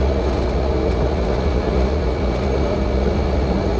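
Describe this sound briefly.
Cessna 208B Caravan's Pratt & Whitney PT6 turboprop running at low taxi power, heard from the cockpit: a steady drone with a deep rumble and thin high whining tones that waver slightly.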